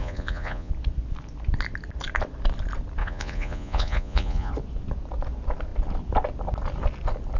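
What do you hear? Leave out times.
Close-miked wet chewing and mouth sounds of someone eating rice and curry by hand, with irregular clicks and squelches from fingers mixing food on the plate.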